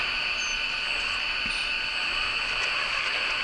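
Steady, high-pitched insect chorus, with no other distinct sounds.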